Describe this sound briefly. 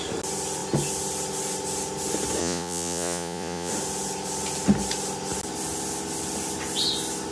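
An electric drill fitted with a screwdriver bit running in two short bursts, backing screws out of a speaker driver's rim.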